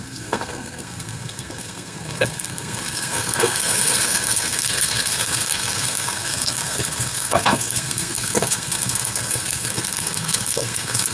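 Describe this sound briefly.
Egg omelette sizzling in a hot nonstick frying pan, with scattered taps and scrapes of a spatula against the pan as the omelette is rolled.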